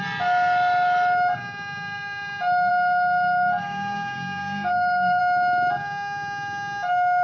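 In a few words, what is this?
level crossing alarm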